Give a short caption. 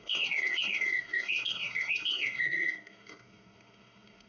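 1950s Karl Griesbaum singing bird cage automaton on its pause setting: the bellows-driven whistle sings a phrase of quick falling chirps ending on a held note.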